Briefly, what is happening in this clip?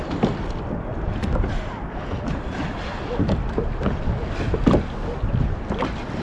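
Sea water lapping and splashing against a kayak.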